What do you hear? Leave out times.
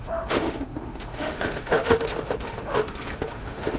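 Ice water poured from a bowl over a person again and again, splashing in repeated short bursts, amid many brief high yelps and whimpers.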